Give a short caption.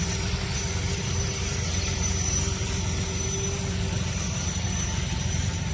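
An engine running steadily: a low, continuous hum.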